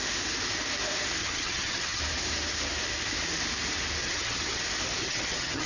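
Diced bottle gourd sizzling steadily as it sautés in oil in a non-stick pan while being stirred, with a few faint clicks.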